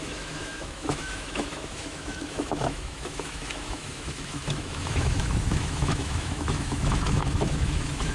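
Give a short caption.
Trek Farley fat bike being ridden on a trail, recorded by an onboard GoPro.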